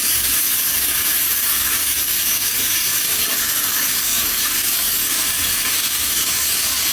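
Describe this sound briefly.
Cut 40 inverter plasma cutter's arc cutting through metal plate: a loud, steady hiss that starts abruptly as the torch fires and holds evenly while the cut runs.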